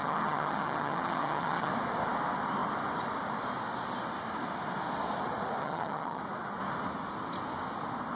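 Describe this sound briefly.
Steady hum of distant road traffic, swelling and fading slowly, with a scattering of short, high-pitched bird calls over it.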